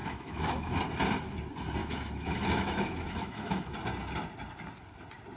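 A motor vehicle's engine running close by, starting up loud right away and easing off over the last second or two.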